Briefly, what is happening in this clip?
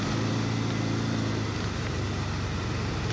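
ATV (quad bike) engine under way offroad, its revs repeatedly rising and falling as the rider works the throttle.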